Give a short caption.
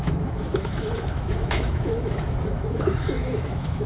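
Racing pigeons cooing in the loft: a string of wavering coos.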